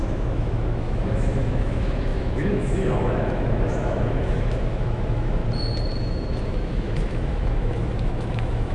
Sound effects > Human sounds and actions
Museum ambience - Washington DC National Gallery of Art
Museum ambience of the national Gallery of Art in Washington DC. People passing by, conversations, lots of room reverb in different sized rooms, including an atrium at the beginning. Stereo ORTF
gallery, Room, Ambience, reverb, Ambiance, echo, museum